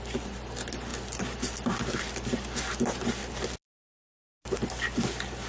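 Soft rustles and light taps of craft materials being handled, a few small clicks at a time, with the sound cutting out to silence for about a second near the middle.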